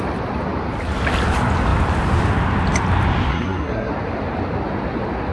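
Steady wind noise buffeting the microphone on an open lakeshore, with a couple of faint ticks about one and a half and two and a half seconds in.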